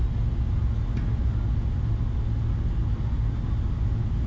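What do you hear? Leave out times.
Steady low rumble of outdoor background noise, even in level throughout, with a faint hiss above it.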